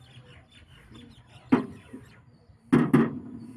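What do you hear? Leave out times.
Sharp knocks and clinks of a steel bar worked against a tight filter under a diesel engine's hood.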